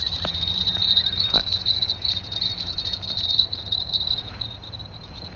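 Crickets chirping in a steady, high-pitched chorus, with faint clicks from a fishing reel being wound in.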